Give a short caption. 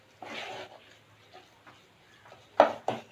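A metal spoon stirring a thick batter in a stainless steel saucepan, scraping and clicking against the pan's sides and bottom in quick, irregular strokes.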